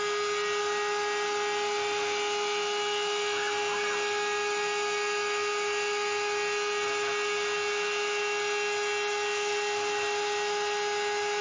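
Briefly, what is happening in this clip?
CNC router spindle running at a steady high-pitched whine while milling polystyrene sheet, with a steady hiss underneath.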